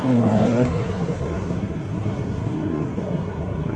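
Off-road motorcycle engines revving on a dirt course, their pitch rising and falling, with the loudest rev just under a second in.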